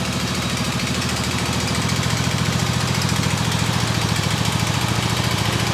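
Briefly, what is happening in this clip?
Ariens riding lawn tractor's 25 hp engine being started.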